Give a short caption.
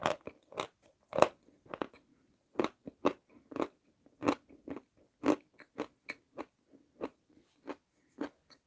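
Close-up crunching bites and chewing of a dry white block of edible clay.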